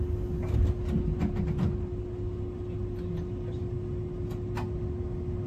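Inside a Hankai Tramway Type 701 tram: a steady electrical hum over a low rumble, with a cluster of sharp clicks about half a second in and two more around four and a half seconds in.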